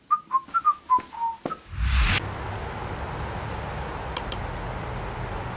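A short whistled tune of about seven quick notes, followed about one and a half seconds in by a whoosh. After that comes a steady low background rumble, with two sharp mouse clicks past the middle.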